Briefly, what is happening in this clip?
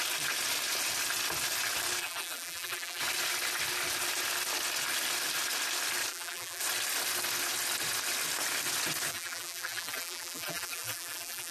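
Chicken pieces and chopped onions frying in oil in a frying pan, a steady sizzle as a wooden spatula stirs them.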